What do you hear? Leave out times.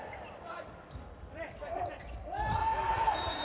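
Indoor volleyball rally: the ball slapped by hands on the serve and the hits that follow, with voices shouting in the hall.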